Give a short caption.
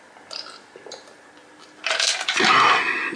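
A man drinking citrus soda pop from a mug: a few short slurping sips and swallows.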